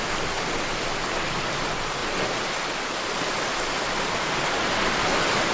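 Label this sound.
ocean surf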